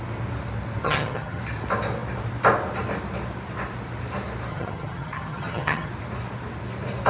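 A few separate light metallic clicks and taps from a bolt being fitted by hand under a car's front fender, the loudest about two and a half seconds in, over a steady low hum.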